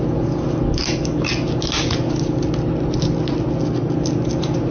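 Red-handled kitchen shears snipping through a raw chicken. There are three sharp, loud cuts between about one and two seconds in, then a run of lighter clicks of the blades.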